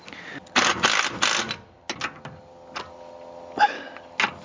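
Handling noise on a metal roof rack as the awning is fitted: a stretch of rustling and scraping about half a second in, then a string of separate sharp clicks and knocks of metal parts.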